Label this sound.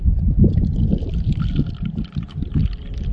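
pouring liquid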